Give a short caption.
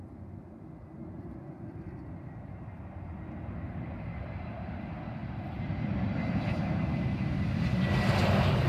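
Frontier Airlines Airbus A320-family jet landing.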